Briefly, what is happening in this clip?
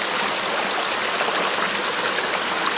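Shallow forest stream running steadily over rocks.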